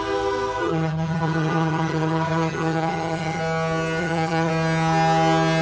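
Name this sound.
air horn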